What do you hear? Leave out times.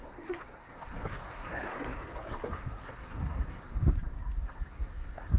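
Wind rumbling and buffeting on the microphone over the sea's wash.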